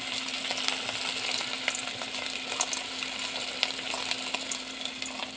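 A masa gordita deep-frying in hot oil in a pot: a steady sizzle with frequent small crackles and pops.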